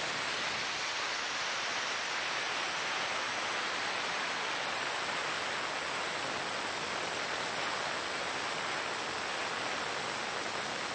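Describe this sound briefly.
Compressed air venting from the full tank of a 15 HP electric air compressor: a loud, steady hiss of escaping air with no change in pitch.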